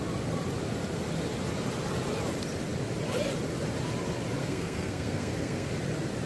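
Steady low rushing noise of wind on the microphone and the flowing river, with no distinct events standing out.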